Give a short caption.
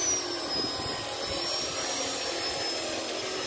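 Steady mechanical drone from a running machine, with a thin high whine that wavers up and down in pitch.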